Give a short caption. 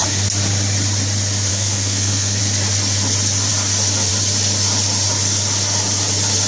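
Egg washing machine running: a steady deep electric hum from its drive and pump, with a continuous hiss of water spraying over the rollers.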